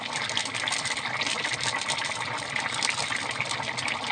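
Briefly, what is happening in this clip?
Soupy vegetable curry bubbling steadily in a metal kadai over an open wood fire, a constant simmer full of small pops and crackles.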